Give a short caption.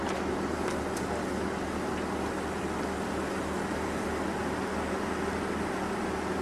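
An engine running steadily, with two loud hissing bursts.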